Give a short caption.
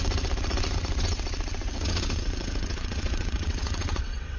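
Pneumatic jackhammer breaking up concrete, loud rapid hammering that starts abruptly.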